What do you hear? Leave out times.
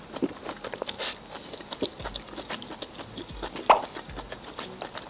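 Close-up mouth sounds of a person eating: biting and chewing, first a piece of soup-soaked fried bean curd skin.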